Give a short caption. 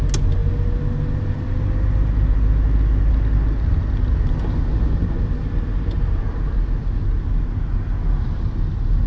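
Citroën BX 14 RE's four-cylinder petrol engine running at low revs, with tyre and road noise from a wet road, heard inside the cabin while driving slowly.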